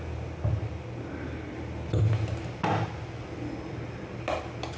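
A few short knocks and clicks of a metal spoon and a sauce bottle against a plastic chopper bowl while sweet soy sauce is spooned in, the two loudest about two and three seconds in, over a low steady hum.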